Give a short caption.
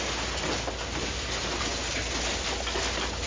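Industrial car shredder running and tearing up scrap metal: a loud, steady low rumble with irregular clanks and bangs of metal striking metal.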